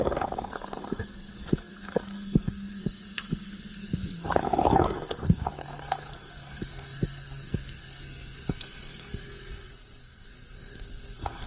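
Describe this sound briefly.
Underwater ambience.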